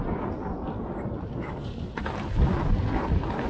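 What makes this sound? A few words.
wind noise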